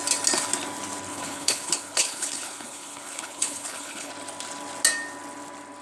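Perforated steel ladle scraping and knocking against a stainless steel pot as mutton biryani masala is stirred, with several sharp metal clinks. The loudest clink comes near the end and rings briefly. A steady hum runs underneath.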